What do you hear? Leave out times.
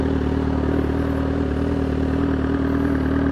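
Motorcycle engine running steadily on the move.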